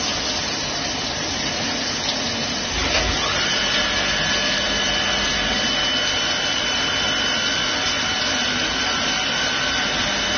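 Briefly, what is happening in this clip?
DAS Swiss-type CNC lathe machining under flood coolant: a steady hiss of coolant spray and machine noise.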